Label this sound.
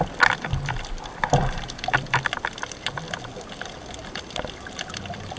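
speargun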